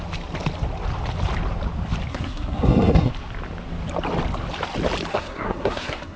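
Shallow creek water splashing and sloshing around a hand reaching into it, with wind rumbling on the microphone. There is a louder surge about two and a half seconds in.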